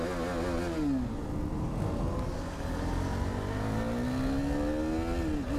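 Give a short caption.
KTM RC sport bike's single-cylinder engine accelerating through the gears, heard with wind rushing past the on-bike mic.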